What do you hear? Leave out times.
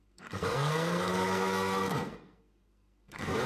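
Small electric grinder's motor grinding oats to powder, run in short pulses.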